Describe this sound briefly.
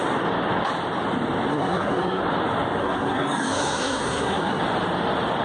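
Steady running noise of a Mafersa-built São Paulo Metro train standing at the platform with its doors open, its onboard equipment running.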